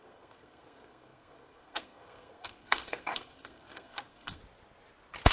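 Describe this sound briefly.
Scattered sharp clicks, knocks and clatter of equipment being handled on a repair workbench.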